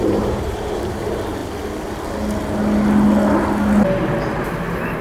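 Oil sizzling and bubbling in a cast iron wok of frying chicken and tomatoes over a wood fire. Under it runs a steady low hum that cuts off suddenly about four seconds in.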